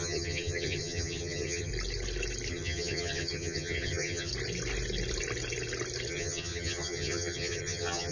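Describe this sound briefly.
Brastemp Eggo mini washing machine slowly filling with water for its rinse: a steady, unbroken run of water pouring into the tub.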